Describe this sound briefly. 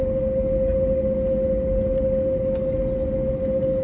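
Cabin noise of an Airbus A321neo taxiing, with its Pratt & Whitney PW1100G geared turbofan engines at idle: a steady, pitched hum over a low rumble.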